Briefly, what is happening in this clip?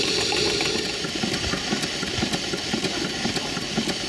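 Stuart 5A vertical steam engine running on steam.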